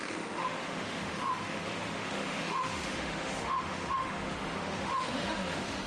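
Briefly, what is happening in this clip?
Ferrari's mid-mounted V8 idling steadily at a standstill.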